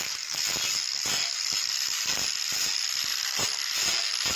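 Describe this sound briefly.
Hand-held electric angle grinder running with a steady high whine while its disc grinds the welded joints of a stainless steel frame, with many short scraping contacts as the disc touches the metal.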